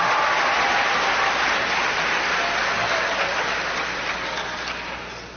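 Audience applauding, dying away steadily and fading out near the end.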